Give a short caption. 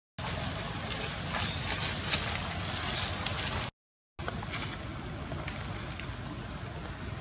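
Outdoor ambience.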